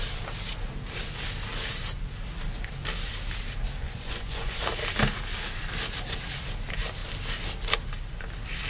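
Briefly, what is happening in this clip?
Crinkling and rubbing of a thin disposable examination glove as it is pulled on over the fingers and the gloved hands are rubbed together, with many small crackles and snaps throughout.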